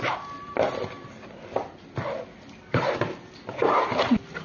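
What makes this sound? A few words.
spatula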